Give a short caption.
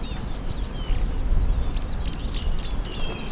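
Savanna ambience: many small birds chirping and a steady high insect buzz, with a few low rumbles.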